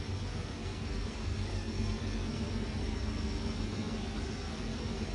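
Steady machinery hum in an automotive glass lamination line's lay-up room: a low drone with a constant mid-pitched tone and a faint high whine, with no distinct knocks or clanks.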